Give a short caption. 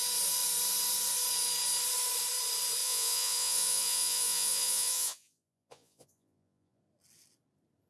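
A power drill spinning a wire wheel brush against the rusted steel of an old vernier caliper, scrubbing off the rust: a loud, steady whine with a scratchy hiss.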